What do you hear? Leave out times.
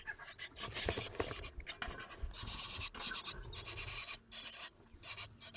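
Myna fledglings begging for food.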